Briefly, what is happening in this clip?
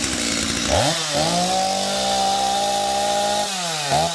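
Stihl MS250 two-stroke chainsaw running.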